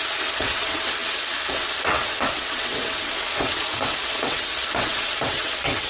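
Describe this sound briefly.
Tomato, green pepper and egg mixture sizzling in a frying pan while a wooden spoon stirs the eggs in, the spoon knocking lightly against the pan again and again.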